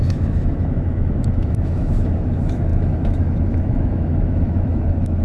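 Steady road and engine rumble of a moving car, heard from inside the cabin, with a low hum under it.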